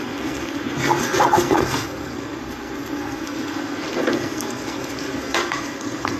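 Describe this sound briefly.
Chicken breast mini fillets sizzling in hot oil in a non-stick frying pan.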